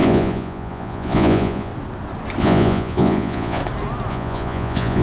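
Metal pry bar striking and forcing a wooden back door: four loud bangs over about three seconds, the last two close together.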